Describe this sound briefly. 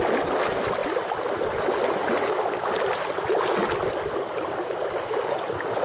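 Shallow river current running over riffles: a steady rushing with many small gurgles and splashes.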